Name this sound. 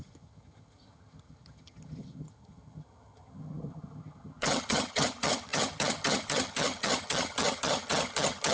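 rifle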